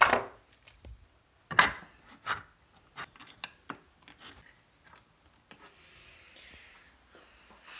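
Pantry items taken off a shelf and set down, with two loud clunks and a few lighter knocks in the first half, then a metal spoon scraping food out of a tin can.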